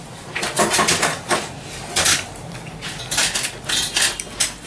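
Close-up eating sounds of rice and vegetable curry being eaten by hand off a banana leaf: a series of short clicks and smacks, irregularly spaced, several in a row with brief pauses.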